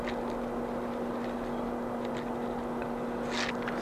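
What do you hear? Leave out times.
Steady low electrical-sounding hum.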